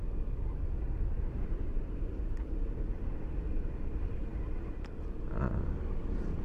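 Steady low rumble of wind on the microphone and road noise from a Yamaha XMAX automatic scooter riding downhill.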